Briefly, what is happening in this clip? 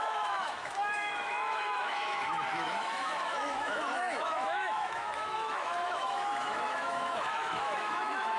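A crowd of spectators shouting and yelling all at once, a steady din of many overlapping voices with no single voice standing out.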